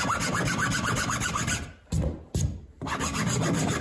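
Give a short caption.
A rasp scraping back and forth on an ash axe handle, shaping the wood in long continuous stretches.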